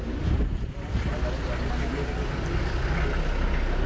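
Several people talking at once, with a steady low rumble underneath.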